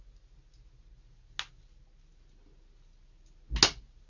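Small scissors snipping the tip of a plastic piping bag: one sharp snip about one and a half seconds in, then a louder knock with a low thud near the end.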